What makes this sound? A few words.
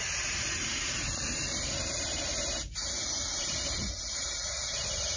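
spray can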